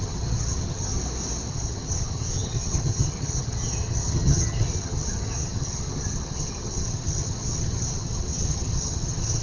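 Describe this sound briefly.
Crickets chirping steadily in the background, a continuous high-pitched pulsing trill.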